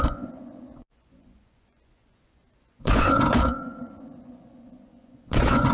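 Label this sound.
shotgun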